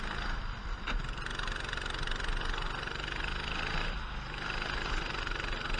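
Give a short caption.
Racing kart engine running hard through a lap, its revs rising along the straights and falling away in several short dips where the driver lifts for corners, with wind and road noise on the onboard microphone.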